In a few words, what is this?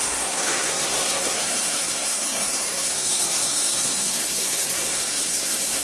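sawmill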